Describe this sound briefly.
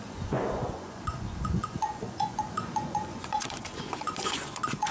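A cat shifting about behind an old wooden door, with light rustles and taps against the wood, over a recurring light bell-like clinking at two pitches.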